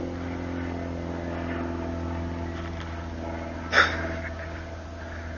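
A steady, low mechanical hum with several held tones, engine-like, and one brief sharp noise about three and a half seconds in.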